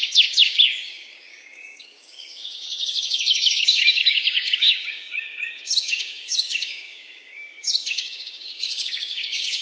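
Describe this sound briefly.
Songbirds chirping and trilling: a dense chorus of quick, high repeated notes and rapid trills, overlapping with brief lulls.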